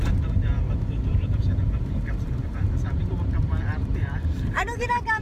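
Steady low rumble of a moving car, heard from inside the cabin, with talk over it and a voice coming up clearly near the end.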